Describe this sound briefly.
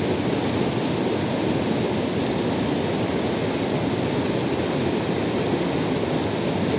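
Steady rushing of a fast-flowing river running over rocky rapids.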